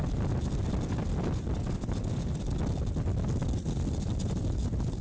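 A loud, steady low rumble with wind buffeting the microphone.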